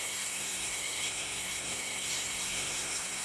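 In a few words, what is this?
circular saw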